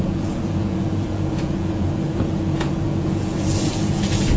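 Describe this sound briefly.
Water at a rolling boil in a large aluminium stockpot, over a steady mechanical hum.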